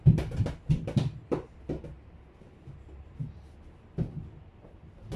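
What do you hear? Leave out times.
Small toy ball knocking against a door-mounted toy basketball backboard and hoop and bouncing in a small room.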